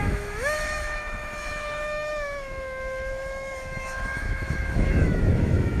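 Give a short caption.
Radio-controlled flying wing in flight, its motor and propeller giving a steady whine.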